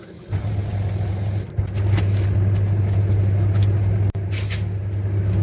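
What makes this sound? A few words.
machine hum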